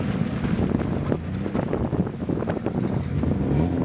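Turbocharged Mazda MX-5 B6ZE 1.6-litre four-cylinder engine, fitted in an RX-7 FC3S, idling steadily with a pulsing exhaust, with wind on the microphone.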